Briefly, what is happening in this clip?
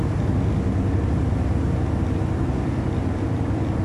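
Passenger ferry underway: the engines' steady low hum under a constant rush of wind and water.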